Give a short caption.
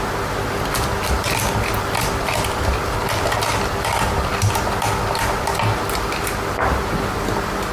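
Light, irregular clicks and taps of small plastic RC-car parts being handled and fitted.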